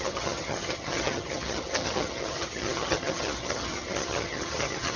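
Wooden spoon beating thick coconut fudge mixture in a metal pot: repeated, irregular scrapes and soft knocks, several a second. The mixture is being beaten so it will set.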